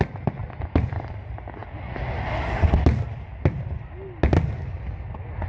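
Aerial fireworks shells bursting in a display: about ten sharp bangs in quick succession over a continuous low rumble, with a denser noisy stretch about two to three seconds in.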